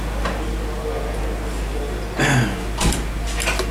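A few light clicks and taps about three seconds in as a smartphone's glass back cover and the glue tube are handled on a rubber repair mat, over a steady low hum.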